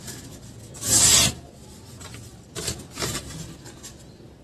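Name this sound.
knife cutting paper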